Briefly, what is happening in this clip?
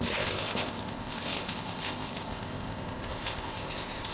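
Food-preparation work: irregular sharp clicks and knocks over a steady machine hum.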